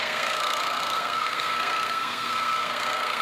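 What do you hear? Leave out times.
Handheld percussion massage gun running steadily on the body, with a constant high whine over its rapid motor hum.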